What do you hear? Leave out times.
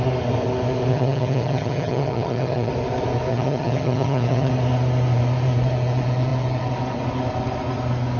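A steady machine hum, a motor running continuously with a strong low drone and unchanging overtones above it.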